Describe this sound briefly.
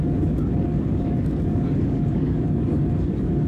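Steady, loud cabin noise of an Airbus A320-214 heard from a window seat: CFM56 engine and airflow noise, with a faint high tone that comes and goes in an even rhythm.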